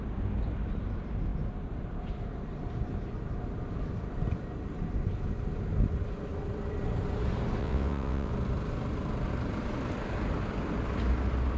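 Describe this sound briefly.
City street traffic.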